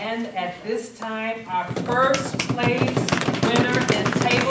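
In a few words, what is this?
applause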